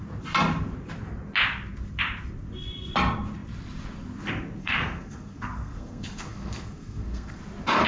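Snooker balls and cues clicking: about seven sharp knocks spread out at uneven gaps, the loudest and longest near the end.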